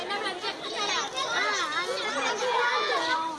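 A group of children chattering and calling out, many voices overlapping at once.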